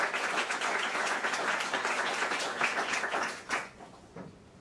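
Audience applauding, then dying away about three and a half seconds in.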